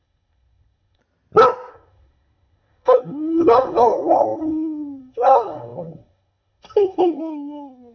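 Border Collie barking and howling: a single short bark about one and a half seconds in, then a run of loud howls and yowls that slide down in pitch, one held for over a second, broken by another bark, and ending in a falling howl near the end.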